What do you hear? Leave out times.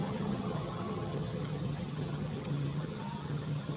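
A passing motor vehicle.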